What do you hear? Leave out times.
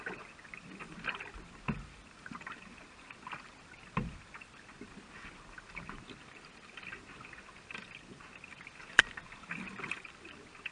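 Canoe paddles dipping and pulling through the water in irregular splashes, with water washing along the hull of a racing canoe. A few louder thumps stand out among the strokes.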